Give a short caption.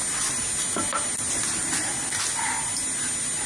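Scattered light clicks and taps as potatoes are cut with a knife in the hand and the pieces drop onto a steel plate.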